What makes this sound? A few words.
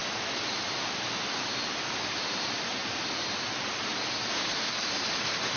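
stream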